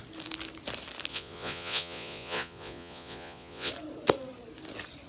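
Blue slime packed with white foam beads being squished and stretched in the hands, giving an irregular crackling and popping of the beads, with one sharper click a little over three and a half seconds in.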